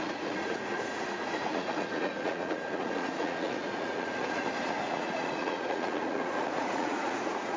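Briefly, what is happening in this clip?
Georgia Central freight train passing close by at speed.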